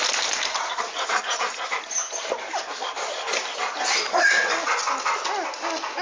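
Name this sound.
puppies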